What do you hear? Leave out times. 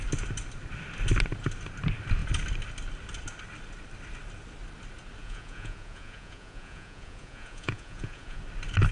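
Downhill mountain bike running over rough dirt: tyre noise and a steady rattle from the bike, broken by frequent sharp knocks as it hits bumps.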